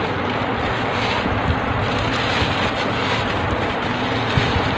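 Steady low rushing background noise with a faint hum, and a faint tick about four and a half seconds in.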